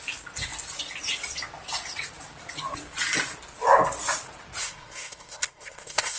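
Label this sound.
animal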